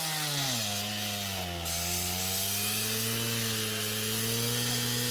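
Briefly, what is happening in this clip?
STIHL TS 800 two-stroke cut-off saw running at a lower speed.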